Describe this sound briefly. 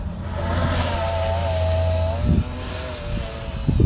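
Quadcopter's electric motors and propellers buzzing in flight, the pitch rising and falling again and again as the throttle and attitude change during aggressive manual manoeuvres.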